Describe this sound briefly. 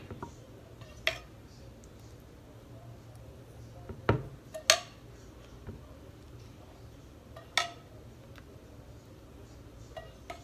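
A utensil clinking and knocking against a frying pan and a glass baking dish as sauce is spooned out.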